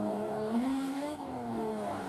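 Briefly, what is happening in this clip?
A slalom competition car's engine being revved hard and backed off again and again.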